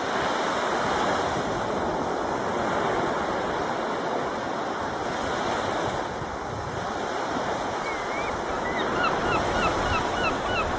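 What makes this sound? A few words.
boat wake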